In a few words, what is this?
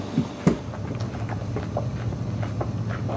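puppy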